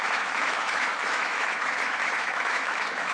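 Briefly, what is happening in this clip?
Audience applauding, many hands clapping together at an even level.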